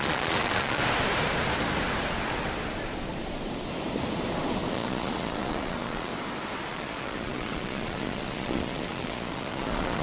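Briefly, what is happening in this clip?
Ocean surf, a steady rushing of waves that slowly swells and eases.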